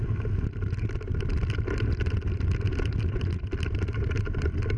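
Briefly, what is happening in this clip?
Steady deep rumble of wind buffeting and tyre noise on a mountain bike's action camera riding a bumpy grassy dirt trail, with many small rattles and knocks from the bumps.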